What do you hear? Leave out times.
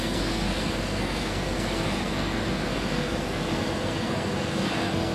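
Steady mechanical hum with a rush of air inside an enclosed, rotating observation-tower cabin, even and unbroken, with a few faint steady tones.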